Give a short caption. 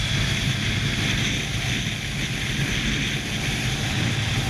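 Ducati motorcycle's V-twin engine running hard at speed, heard from an onboard camera with heavy wind rush over the microphone. The engine note stays fairly steady.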